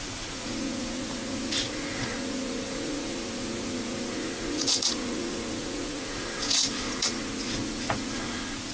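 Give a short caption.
A few sharp clicks and short scratchy rasps as tape is handled and wrapped around a metal air blow-gun nozzle, over a faint steady hum.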